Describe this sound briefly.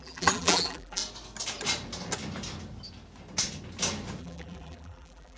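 Scrapes, clicks and squeaks of a door or panel being worked at by hand, over a low steady hum.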